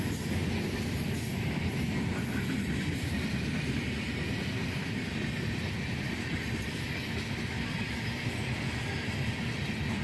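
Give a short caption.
Freight train's tank cars rolling past close by: the steady noise of steel wheels running on the rails.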